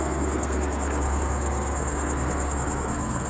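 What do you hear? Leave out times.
Crickets chirring in the grass: a continuous high-pitched trill made of very rapid pulses, with a low steady hum beneath it.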